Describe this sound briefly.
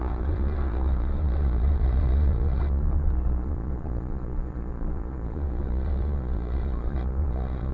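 Road noise inside a moving car: a steady low engine and tyre drone.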